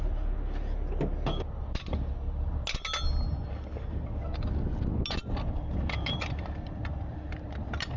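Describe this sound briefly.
Heavy diesel engine idling with a steady low rumble while steel rigging clanks and clinks as it is handled: shackles, snatch blocks and wire winch rope.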